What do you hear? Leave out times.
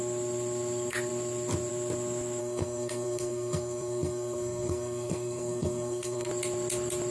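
LEGO-compatible plastic bricks and parts being handled and snapped together by hand.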